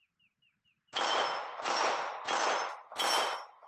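Four shots from a Glock 43 9mm pistol, about two-thirds of a second apart, each with the ring of a steel target being hit. The first shot comes about a second in.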